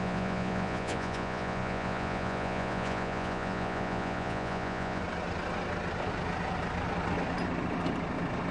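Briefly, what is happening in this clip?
Tractor engine idling steadily, with scattered short clicks and clinks from hand work on the seed drill hitched behind it.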